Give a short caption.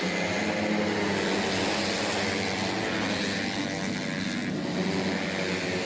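Engines of several racing 150cc automatic scooters, held at high revs, their pitch rising and falling as the riders accelerate and brake through the corners.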